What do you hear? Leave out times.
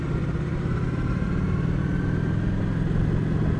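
Cruiser motorcycle's engine running as it rides along, with wind rush.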